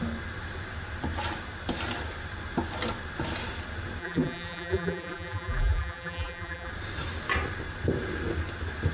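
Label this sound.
stirring spoon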